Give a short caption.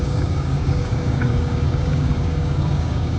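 Diesel engine of a Matador ME210LC crawler excavator running steadily with a low rumble while the bucket digs into a soil pile, a thin steady tone running above the rumble.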